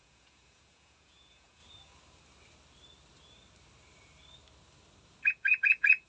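Yellow-vented bulbul calling a quick burst of four short, loud notes about five and a half seconds in, with a few faint, thin high chirps before it.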